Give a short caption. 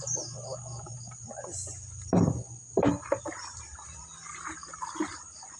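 A sow feeding at a feed tray, its eating noises and grunts coming and going, over a steady high chirring of insects.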